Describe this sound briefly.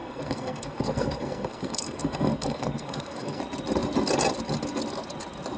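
Machinery running with steady rapid clicking and scattered sharp knocks.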